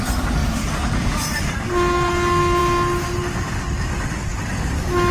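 Freight train passing with a steady loud rumble, its locomotive horn sounding one long blast about two seconds in and another starting near the end.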